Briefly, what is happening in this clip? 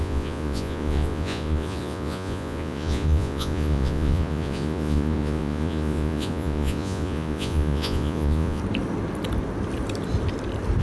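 A person biting into and chewing a slice of ham-and-pineapple pan pizza, with small crunches and many short mouth clicks.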